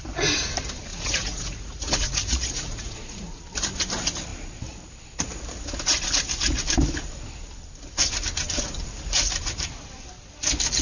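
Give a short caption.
Clothes being hand-washed in a plastic tub of soapy water: the cloth is scrubbed, squeezed and sloshed in irregular bursts of wet squelching and splashing.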